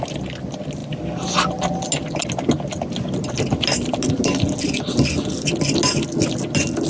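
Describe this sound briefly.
A person chewing and biting food close to the microphone, with crunchy bites and a few sharp clicks.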